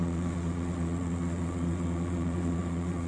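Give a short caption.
Rice combine harvester running steadily as it cuts standing rice: a constant engine drone with machinery hum and a thin, steady high whine over it, heard close from on board.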